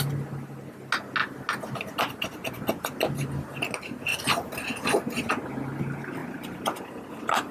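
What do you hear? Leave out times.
A small plastic spatula scraping and chipping pressed eyeshadow out of a palette's pans, with irregular sharp clicks and crumbly scratches as the powder breaks up and drops into a dish.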